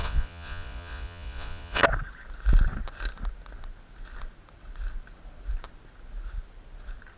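Footsteps through dry leaf litter and twigs on a forest floor, with one sharp, very loud crack a little over one and a half seconds in, followed by a duller thump.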